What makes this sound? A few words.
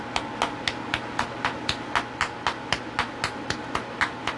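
bottle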